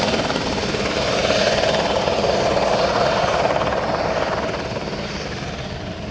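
Eurocopter AStar-type light helicopter flying past low: steady rotor and engine noise that fades over the last couple of seconds.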